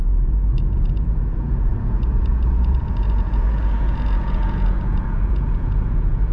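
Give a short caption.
Steady low rumble of a car's engine and tyre noise heard from inside the cabin while driving at road speed.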